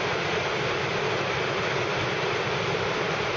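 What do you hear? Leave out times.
Steady road and wind noise of a car driving at highway speed, an even rushing hiss that does not change.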